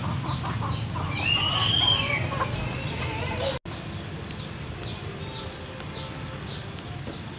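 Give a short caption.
Farmyard chickens clucking and peeping in quick repeated chirps.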